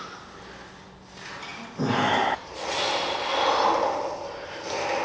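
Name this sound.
breathing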